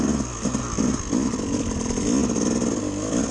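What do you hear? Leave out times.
Dirt bike engine revving, its pitch rising and falling again and again with the throttle as the bike is ridden, with a few sharp knocks from the rough ground.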